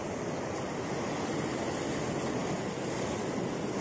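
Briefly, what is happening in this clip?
Sea surf breaking and washing around rocks, a loud, continuous rush that swells and eases as the waves come in.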